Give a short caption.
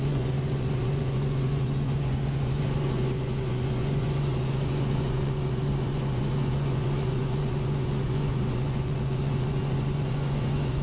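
Robinson R44 Raven II helicopter in flight, heard from inside the cockpit: its six-cylinder Lycoming IO-540 piston engine and rotors make a loud, steady drone with a constant low hum that does not change.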